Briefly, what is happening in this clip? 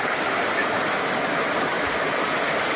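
Steady rush of a shallow, rocky river flowing over stones and small rapids.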